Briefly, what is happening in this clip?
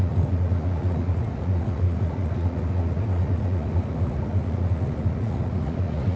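Chevrolet K10 pickup engine, running on freshly installed Holley Terminator X Stealth throttle-body fuel injection, idling steadily, heard from inside the cab.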